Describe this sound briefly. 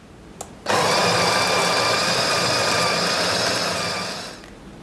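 A click as the GRIND button is pressed.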